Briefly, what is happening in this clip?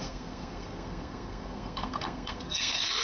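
Cordless drill-driver turning a screw in the plastic housing of an HP NeverStop toner cartridge, in two short runs, its motor pitch rising each time.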